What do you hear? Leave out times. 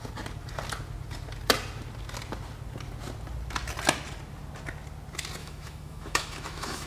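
Paper release liner of a self-adhesive Kaflex mono cable grommet rustling and crinkling as it is peeled off and the patch is pressed onto the membrane.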